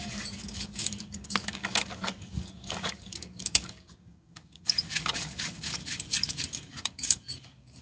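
Honda CB 125 E rear wheel axle being scrubbed and turned in a bowl of gasoline: irregular metallic clinks and rattles with brushing, pausing briefly a little before halfway.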